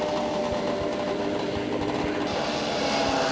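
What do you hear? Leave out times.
Snowmobile engines running on the ice, their pitch falling slowly as a sled pulls away.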